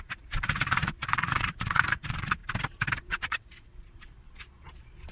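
Cleaver chopping spring onion on a cutting board: a quick run of chops that stops about three and a half seconds in, leaving a few faint taps.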